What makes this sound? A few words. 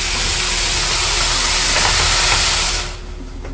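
hiss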